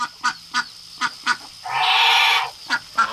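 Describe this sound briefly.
Pet budgerigars chattering and warbling in quick clicking notes, broken by four loud, harsh, drawn-out calls.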